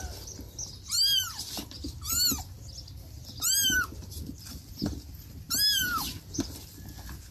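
Young kittens mewing: about five short, high-pitched mews a second or two apart, each rising and then falling in pitch, with faint scuffling in between.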